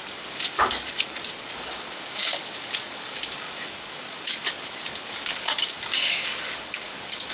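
Scattered light clicks and taps with a couple of short soft rustles near the end: small items being handled while more linen thread is fetched.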